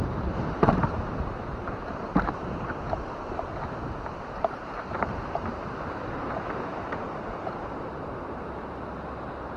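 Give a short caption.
Wind buffeting the camera microphone over water washing around a fishing kayak.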